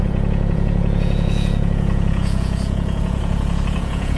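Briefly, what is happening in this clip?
Kubota BX25D compact tractor's three-cylinder diesel running steadily at high revs, driving a front-mounted snowblower that is throwing snow.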